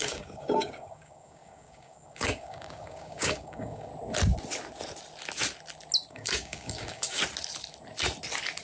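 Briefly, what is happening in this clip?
Glossy slime being squeezed and kneaded by hand, giving off irregular sticky pops, clicks and crackles as air pockets burst.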